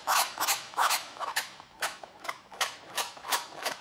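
Metal palette knife scraping and spreading thick acrylic paint across a canvas, white being worked into blue wet on wet. The short strokes come about three to four a second and grow fainter in the second half.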